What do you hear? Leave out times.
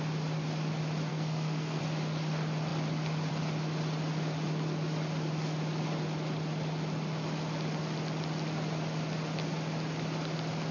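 Car engine droning under way, heard from inside the car, with a steady hiss of tyres on the wet road and rain.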